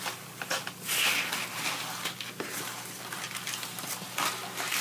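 Soft rustles and light taps of sheets of scrapbook paper being handled, the loudest right at the start.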